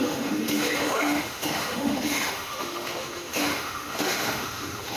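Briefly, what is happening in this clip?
A spatula stirring thick chicken gravy in a frying pan: wet, sloshing squelches with the spatula now and then knocking and scraping against the pan, in irregular strokes.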